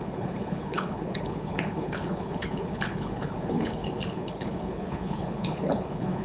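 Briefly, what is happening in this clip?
Close-up eating sounds: chewing with frequent short wet mouth clicks and smacks, over a steady low background hum.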